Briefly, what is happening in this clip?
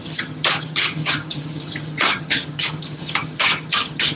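A deck of tarot cards being shuffled overhand between the hands.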